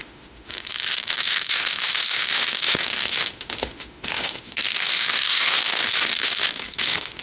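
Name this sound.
foil wrapper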